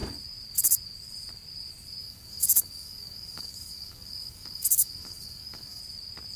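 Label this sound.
cricket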